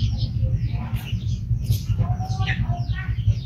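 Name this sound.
birds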